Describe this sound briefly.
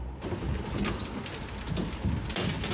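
Scattered knocks and clunks from a covered box trailer being handled and moved by hand.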